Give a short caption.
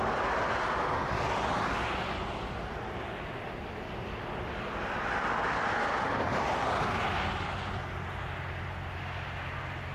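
Vehicle and aircraft engine noise at an airport.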